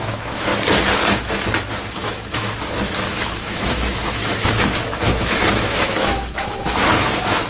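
Bubble wrap rustling and crinkling in the hands as a white metal clothes hanger is unwrapped from it, an uneven run of crackles.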